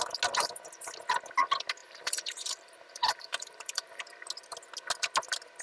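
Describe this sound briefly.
Light, irregular clicks and taps of plastic PP-R pipe fittings being handled and fitted against the pipes.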